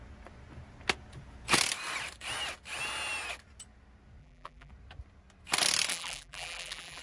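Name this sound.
impact wrench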